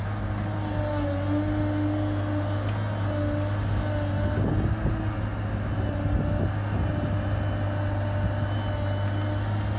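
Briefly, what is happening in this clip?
Diesel engine and hydraulics of a Cat M316D wheeled excavator working steadily while it digs soil and swings a loaded bucket.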